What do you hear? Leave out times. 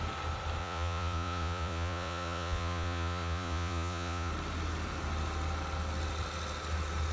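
Diesel engine of a Shantui SR22MP single-drum road roller running steadily with a low hum.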